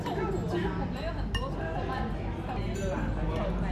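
Metal spoon clinking against a ceramic bowl while scooping rice, with a few sharp clinks, one near the start and one about one and a half seconds in, over steady indistinct voices.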